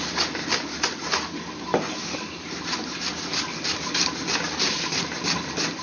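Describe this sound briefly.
Chef's knife chopping sliced onion on a plastic cutting board.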